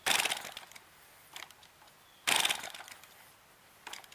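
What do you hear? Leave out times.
YS F-120 four-stroke glow model engine being hand-started by flipping its propeller.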